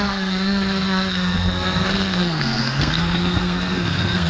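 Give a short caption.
X550AIOP quadcopter's motors and propellers whining, heard from the camera on the craft itself. The pitch dips and climbs back several times as the throttle changes.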